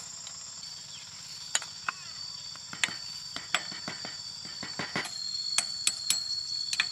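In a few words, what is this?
hex key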